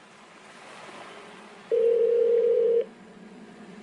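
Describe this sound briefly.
Telephone line tones.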